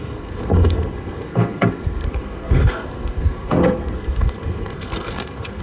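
Handling sounds: a few dull knocks and rustles, with one sharper, louder knock a little under four seconds in, as a ceramic mug is set down on the steel top of a wood-burning camp stove beside a kettle.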